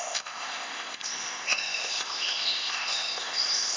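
Basketball sneakers squeaking on a hardwood gym floor: a run of short high squeaks, with a longer, lower one at the very start. A basketball bounces on the court, once about half a second in and again about a second in.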